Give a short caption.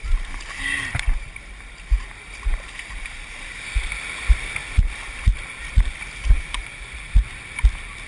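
Frescobol rally.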